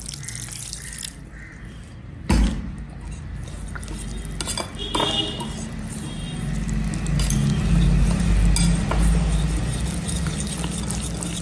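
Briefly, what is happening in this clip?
Wire whisk stirring a thick flour-and-water batter in a ceramic bowl, the wires clinking against the bowl.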